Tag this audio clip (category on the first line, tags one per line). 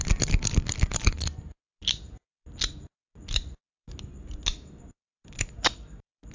Sound effects > Other mechanisms, engines, machines
cock
clip
handgun
reload
gun
magazine
weapon
pistol